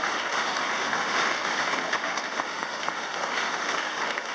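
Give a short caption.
Audience applauding steadily, many hands clapping at once with no letup.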